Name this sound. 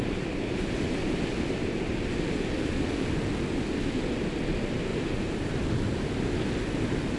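wind noise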